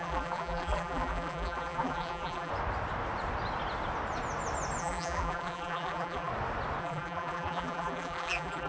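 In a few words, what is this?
bluebird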